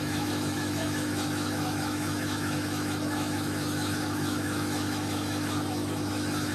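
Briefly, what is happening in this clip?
Submersible aquarium pump running with a steady electrical hum and an even whir of moving water.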